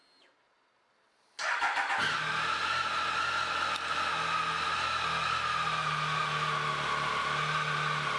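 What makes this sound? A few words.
motorcycle engine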